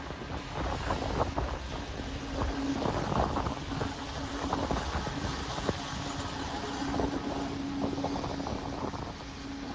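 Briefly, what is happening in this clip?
Coal train hauled by Pacific National 92 class diesel locomotives passing through the station.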